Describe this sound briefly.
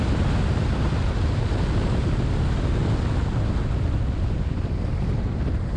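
Wind blasting across a helmet-mounted action camera's microphone while riding a motorcycle at road speed: a loud, steady low roar.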